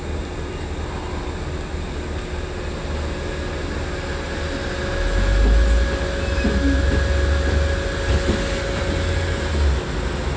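Cabin noise on the upper deck of a Wright Electroliner battery-electric double-decker bus in motion: a steady low rumble with a faint steady whine. The rumble grows louder from about halfway through and eases near the end.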